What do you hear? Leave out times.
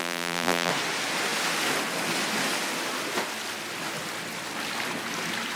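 Fast-flowing floodwater rushing and splashing.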